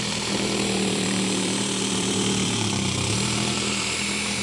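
Cordless drill/driver running steadily, its Phillips bit spinning in a Pozidriv screw head to strip it. The hard screw head resists and the bit wears down instead.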